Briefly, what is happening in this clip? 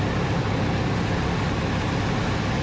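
1965 Mercury Montclair's 390 V8 running steadily soon after a cold start, its exhaust sounding rough through worn mufflers.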